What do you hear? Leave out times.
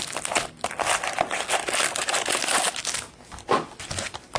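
Plastic trading-card pack wrappers crinkling and tearing as packs are opened by hand.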